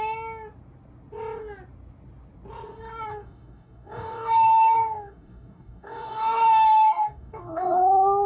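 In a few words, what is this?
cat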